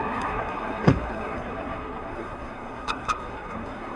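A Mercedes coupe's door shuts with one solid thump, then about two seconds later two short high beeps from the car as it is locked with the remote.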